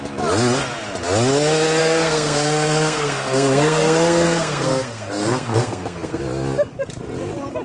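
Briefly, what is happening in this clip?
Small Rusi trail motorcycle engine revving hard in repeated surges.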